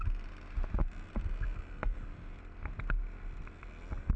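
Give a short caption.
Dirt bike engine running under throttle while riding over sand, with heavy wind buffeting on a helmet-mounted camera.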